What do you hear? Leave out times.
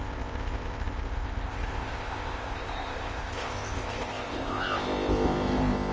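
Vehicle engine running steadily, heard from inside the cab.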